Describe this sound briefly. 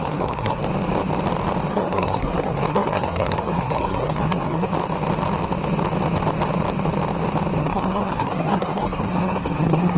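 Aeroprakt Foxbat light aircraft in flight: its engine and propeller drone steadily and evenly, mixed with the rush of airflow.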